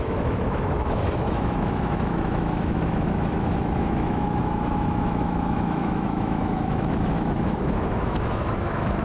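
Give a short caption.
Go-kart engine running hard under load, heard up close from the driver's seat, its pitch drifting up and down with the throttle through the corners.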